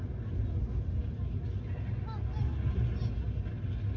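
Steady low rumble of a train carriage running, heard from inside, with faint passenger voices.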